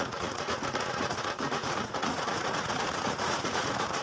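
Firecrackers going off on the ground in a rapid, continuous crackle of many small bangs.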